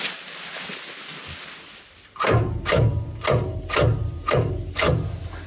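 Valmet 500 tractor's diesel engine cranked over slowly by the starter motor, with a heavy knock at each compression stroke about twice a second for some three seconds; it does not catch.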